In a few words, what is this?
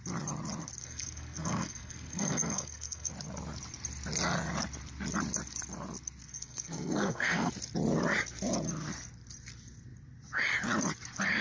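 dog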